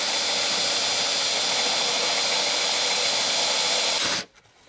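Festool cordless drill driving a Forstner bit into a poplar board: a steady whirring hiss of the motor and cutting bit, cutting off suddenly about four seconds in.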